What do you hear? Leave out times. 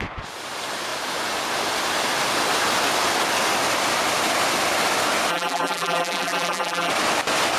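Waterfall cascading down a rock face.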